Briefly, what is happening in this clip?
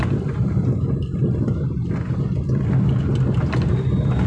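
Steady low rumble of a vehicle driving over a rough, broken road, with a few light knocks.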